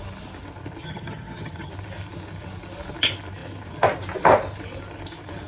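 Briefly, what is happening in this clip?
Cream sauce simmering faintly in a frying pan, over a low steady hum.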